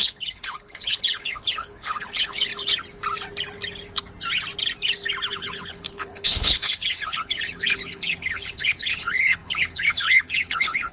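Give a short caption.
Budgerigars calling.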